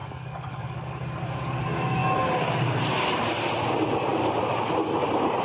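WDM-3A diesel locomotive approaching, its engine giving a steady low rumble under a growing rush of wheel and rail noise that gets louder as it nears.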